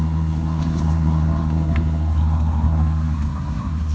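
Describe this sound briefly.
A steady low drone from an engine or motor running throughout, with a few faint clicks over it.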